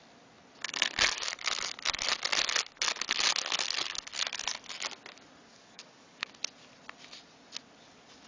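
Clear plastic bag crinkling as a wristwatch is handled in it and slid out: dense crackling for about four seconds, then a few scattered clicks and rustles.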